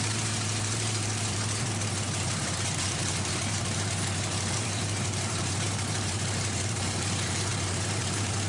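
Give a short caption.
Chevrolet 350 small-block V8 running at a steady speed with its valve covers off, loud and unchanging. It is a freshly built engine on its break-in run, with the rocker arms being adjusted while it runs.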